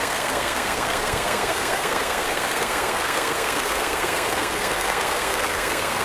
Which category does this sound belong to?
Soundscapes > Nature